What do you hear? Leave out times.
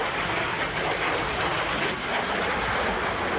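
BAE Hawk T1 jet flying past, its Rolls-Royce Turbomeca Adour turbofan making a loud, steady jet noise.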